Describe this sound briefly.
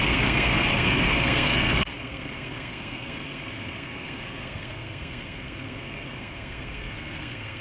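Heavy trucks' diesel engines running steadily with a steady high whine over them.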